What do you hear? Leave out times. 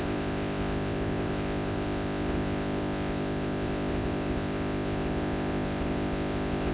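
Steady electrical buzzing hum with many even overtones, unchanging throughout, the kind of interference heard on the audio of an analog FPV video link while the crawler sits still with its motor drawing almost no current.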